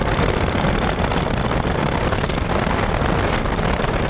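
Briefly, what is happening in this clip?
Steady wind rumble on the microphone of a moving camera, mixed with road and engine noise while following a truck on the highway.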